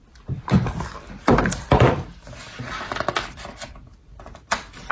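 Handling noise from a large picture book being moved and its pages handled: a few knocks in the first two seconds, the loudest about two seconds in, then softer rustling and small taps.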